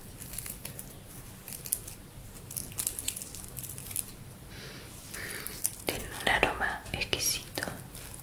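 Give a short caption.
Soft whispering, with scattered light clicks and rustles of small objects being handled in a woven rope basket.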